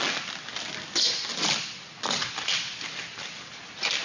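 Vinyl wrap offcuts crinkling as they are handled, in a few short rustles.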